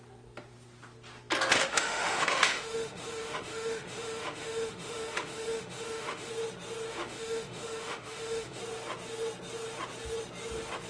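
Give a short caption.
Canon Pixma TS3720 inkjet printer printing a page.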